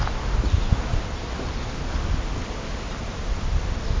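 Footsteps of a person walking on a paved path, heard as irregular low thumps over a steady outdoor hiss.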